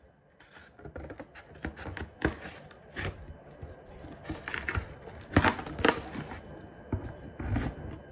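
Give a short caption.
Scissors slitting the packing tape along a cardboard box's seam. After faint scattered clicks.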